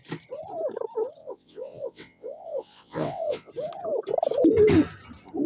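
Domestic pigeons cooing in a cage: a string of short rising-and-falling coo notes about twice a second, then, past the halfway point, a louder, lower, rapidly pulsing coo. Light clicks and rustles of nesting straw and the wire cage come along with it.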